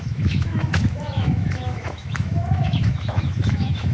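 Chickens clucking in a poultry shed: two short arched calls, one about a second in and one near three seconds, with scattered clicks and a steady low rumble underneath.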